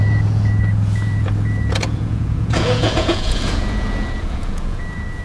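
A 2007 Toyota Corolla's 1.8-litre four-cylinder engine running with a steady low hum, with the number one spark plug replaced by a pressure transducer and that cylinder's injector unplugged. Over it the car's warning chime beeps in short regular tones, about two a second, then in longer tones near the end, with a couple of clicks and a brief rustle.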